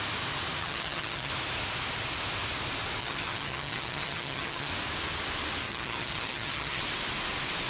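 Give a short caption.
Steady rush of falling water, an even hiss that stays level throughout.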